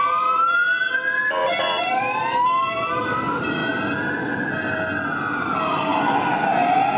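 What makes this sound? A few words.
ambulance siren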